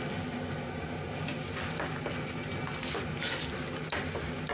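Napa cabbage and a kitchen knife being handled on a plastic cutting board: a few scattered knocks and clinks over a low steady hum.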